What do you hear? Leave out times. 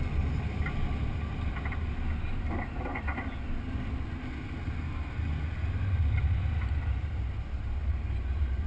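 2013 Shelby GT500's supercharged V8 running steadily at low revs as the car creeps along, with some wind noise on the microphone.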